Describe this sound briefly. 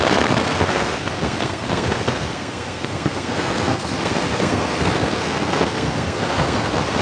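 Steady, noisy gym ambience, with scuffling and a few brief thumps as two men grapple on padded mats.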